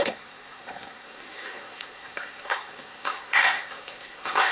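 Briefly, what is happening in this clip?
Stiff plastic blister packaging of a diecast toy car being pried and torn open from its cardboard backing: irregular crackles, rustles and sharp snaps of plastic, a few of them much louder than the rest.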